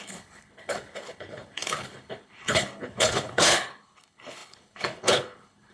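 Top cover of a Grundig V304 amplifier being put back on: a series of irregular metal clatters, knocks and scrapes, loudest a little under three and a half seconds in.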